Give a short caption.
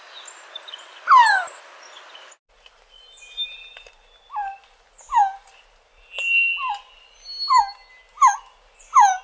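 Resplendent quetzal calling.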